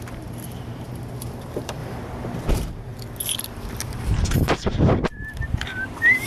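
Keys jangling while walking. A car door thuds shut about three seconds in, a few more knocks follow, and a few thin high chirps come near the end.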